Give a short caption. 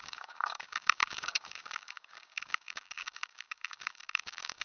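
Plastic photocard sleeve pages rustling and clicking against metal binder rings as a stack of pages is lifted off the rings and fed onto another ring binder: many small irregular clicks and crinkles.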